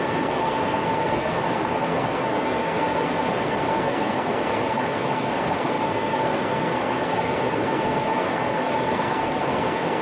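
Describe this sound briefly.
Cooling fans of an EMC Isilon storage node running steadily as the node boots: a loud, even rush of air with a constant whine.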